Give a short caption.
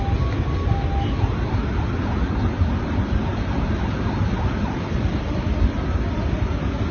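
Flash-flood torrent of muddy water rushing through a rocky wadi, a loud, steady, unbroken rush.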